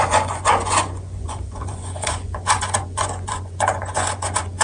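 Irregular light metallic clicks and scrapes as a U-nut is worked onto a Ford Mustang II's sheet-metal fender mounting bracket, over a steady low hum.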